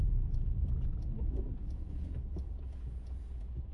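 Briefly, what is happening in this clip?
Car interior sound from a dashcam.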